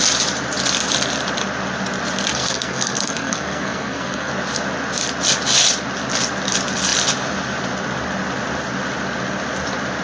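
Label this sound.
paper wrapper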